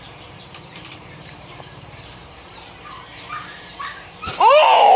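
Nine-month-old baby squealing once, loud and high-pitched, near the end, the pitch rising and then falling; before it only a faint low background.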